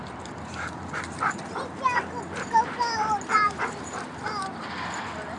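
Dog whining and yipping: a string of short high whines, many falling in pitch, repeating from about half a second in until near the end.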